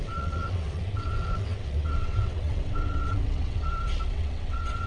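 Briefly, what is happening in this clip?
John Deere 410K backhoe's four-cylinder diesel engine running steadily, heard from inside the cab.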